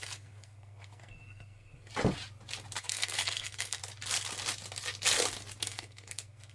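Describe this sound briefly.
Foil trading card pack wrapper being torn open and crinkled in hand, in a series of crackly bursts.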